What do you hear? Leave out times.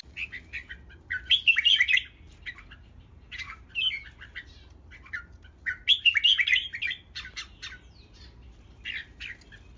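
Red-whiskered bulbuls singing.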